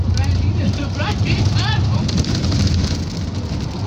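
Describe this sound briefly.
Bus interior on the move: a steady low engine drone and road hiss, with passengers' voices.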